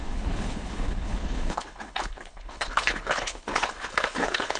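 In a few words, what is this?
ice skates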